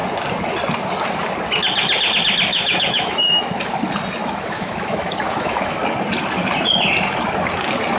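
Nias hill myna calling: a fast run of about a dozen loud, harsh notes about one and a half seconds in, then a few short high whistles, over a steady rushing background noise.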